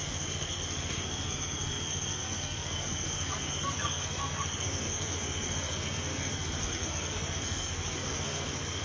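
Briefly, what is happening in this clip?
Steady chorus of insects, a continuous high buzz, with a few faint clicks.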